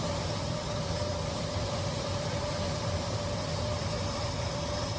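Steady drone of an airliner cabin in flight: engine and airflow noise with a low rumble and a steady mid-pitched hum running through it.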